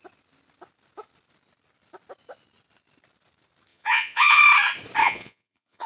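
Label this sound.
rooster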